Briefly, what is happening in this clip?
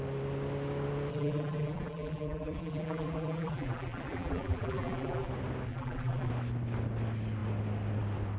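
Motorcycle engine pulling steadily through the revs. Its pitch climbs.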